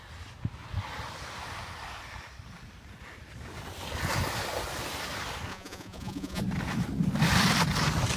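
Rushing noise of a downhill ski run: wind buffeting the microphone and skis hissing over snow. The noise swells in surges and is loudest near the end.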